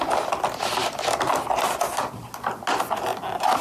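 Light, irregular plastic clicks and scraping as a green plastic strip is slid along the rim of a white plastic chick-brooder feed trough and pressed into place.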